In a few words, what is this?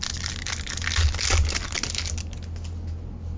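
card pack wrapper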